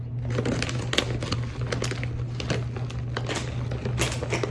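Crinkly foil wrapper of an individually packaged Kit Kat being handled and opened by hand, a run of irregular crackles that starts about half a second in.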